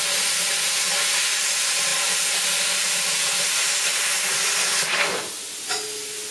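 Budget 40-amp plasma cutter cutting thin stainless steel sheet: a loud, steady hiss of the arc and air jet with a faint hum underneath. After about five seconds the arc cuts off, a click follows, and a quieter hiss carries on.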